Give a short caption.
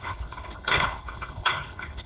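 Pliers twisting bare copper ground wires together into a pigtail: scattered small clicks and scrapes of metal on metal.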